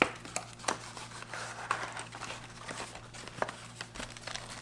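A cardboard food box being opened and handled: its flap and sides rustling and scraping, with a few light clicks and taps.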